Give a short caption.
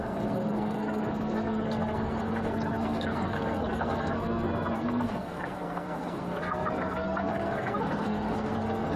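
Diesel railcar engine and running noise heard from inside the train as it pulls away.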